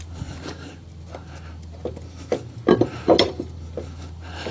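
Steel mower blade and a 2x4 clinking and knocking against a Kubota 60-inch mower deck as a new blade is fitted onto its spindle: light scrapes and clinks, then about three sharp knocks around three seconds in.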